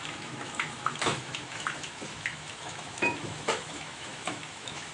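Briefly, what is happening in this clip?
Rava vadai frying in hot oil in a kadai.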